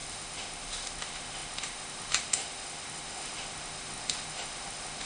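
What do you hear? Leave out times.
Sharp, irregular small clicks of plastic and metal as fingers handle and press on an opened quartz clock movement with its battery fitted.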